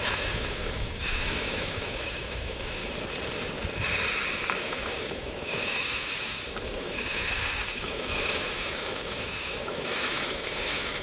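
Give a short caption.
Chicken breast frying in a small frying pan, a steady sizzle, with the frequent knocks and scrapes of metal tongs against the pan as the meat is turned and pressed.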